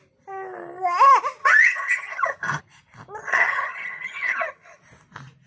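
Baby laughing in short bursts: quiet for about a second, then high rising squeals, and a breathy giggling laugh about three seconds in.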